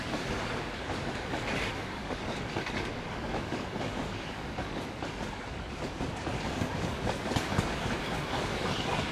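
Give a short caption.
Continuous rumble and irregular clatter of a moving train.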